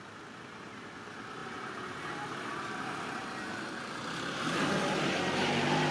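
A motor vehicle's engine approaching on the road, growing steadily louder and loudest from about four and a half seconds in.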